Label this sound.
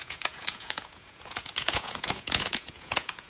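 plastic packaging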